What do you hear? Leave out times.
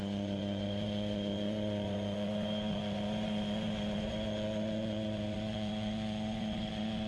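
Triumph Daytona's three-cylinder engine running at a steady cruising speed, its note unchanging, with a high steady whistle over it and wind rush.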